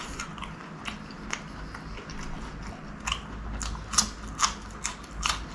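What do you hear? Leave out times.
Close-miked chewing and biting of fried chicken samosa.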